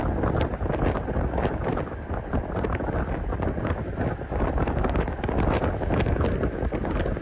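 Wind buffeting a phone's microphone: a loud, steady rumble broken by irregular crackles.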